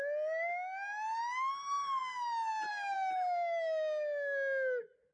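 A person's voice imitating an ambulance siren into a microphone. One long wail rises for about two seconds, falls slowly, and cuts off sharply near the end.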